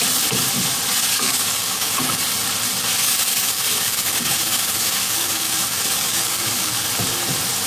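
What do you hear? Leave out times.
Minced beef and onion sizzling as they fry in a non-stick pan, with a steady hiss. A wooden spoon stirs them, scraping and knocking against the pan now and then.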